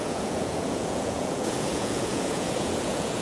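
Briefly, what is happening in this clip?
Steady rush of fast-flowing river water and whitewater rapids.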